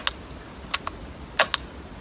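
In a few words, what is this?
shotgun trigger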